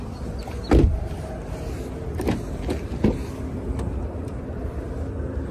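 A car door shutting with one heavy thump about half a second in, followed by two lighter knocks or clicks, probably from the rear door latch and handle, over a low steady background rumble.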